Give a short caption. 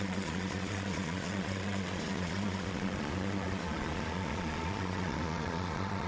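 Engine of a rice harvesting machine running steadily at a constant pitch.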